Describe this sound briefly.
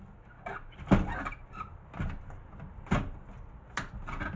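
Irregular clicks, snaps and knocks of plastic and metal parts as a VHS player's innards are pulled apart by hand and its wires snipped with side cutters.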